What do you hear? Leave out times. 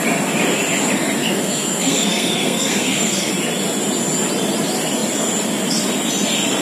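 Outdoor ambience: a steady background hiss with one continuous high-pitched insect buzz.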